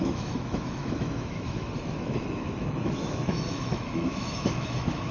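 Waratah double-deck electric train running through the station without stopping: a steady rumble of wheels on rail, with scattered clicks and knocks as the cars pass. A faint high-pitched ringing joins about three and a half seconds in.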